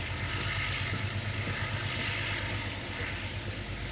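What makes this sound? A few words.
train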